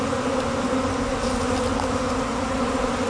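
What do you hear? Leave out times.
Swarm of honeybees buzzing: a steady drone of many bees in flight around a hive box as the swarm settles into it.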